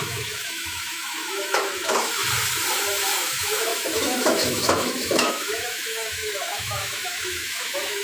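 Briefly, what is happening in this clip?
Paneer chilli sizzling in a steel wok over a high gas flame, a steady hiss, while a steel ladle stirs, scrapes and knocks against the wok and the food is tossed, giving sharp clanks scattered throughout.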